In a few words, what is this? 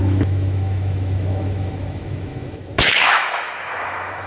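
rifle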